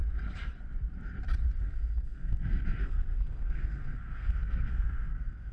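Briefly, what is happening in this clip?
Wind buffeting the microphone of a snowboarder's action camera, a steady low rumble, over the hiss and scrape of the snowboard sliding and carving through snow.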